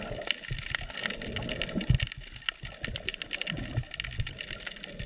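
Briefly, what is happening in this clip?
Water sloshing and gurgling around a camera at or below the surface while snorkeling, with irregular low thumps of moving water under a steady high hiss.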